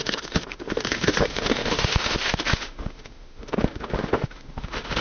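Plastic wrapping crackling and crinkling as it is pulled off and out of a cardboard box being opened by hand, with a quieter spell a little past the middle.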